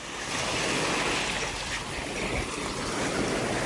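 Small waves breaking and washing up on a sandy shore, with wind buffeting the microphone; the surf swells about a second in, then runs on steadily.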